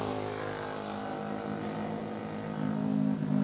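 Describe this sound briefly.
Motorcycle engine running as it passes along the road.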